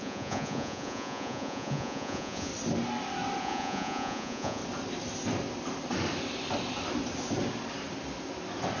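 Mori Seiki SL-25A5 CNC lathe under power: a steady machine hum with scattered clunks and clicks, a few short hisses, and a couple of brief whines.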